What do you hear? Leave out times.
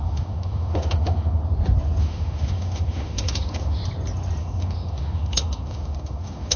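Hand tools clicking and clinking against metal as a wrench is fitted to an oil filter: a few sharp, separate clicks over a steady low hum.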